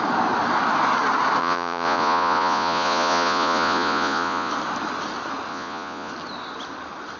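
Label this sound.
passing car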